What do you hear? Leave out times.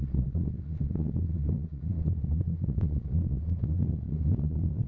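Wind buffeting the camcorder microphone.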